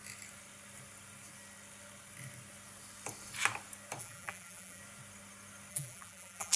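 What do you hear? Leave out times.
Sparse light clicks and ticks of hands and tools working a fly in a fly-tying vise.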